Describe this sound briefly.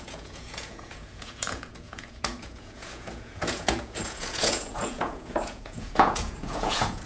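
Small hard objects clicking and clattering as they are handled on a counter, a long run of sharp little knocks. A brief hiss comes late on.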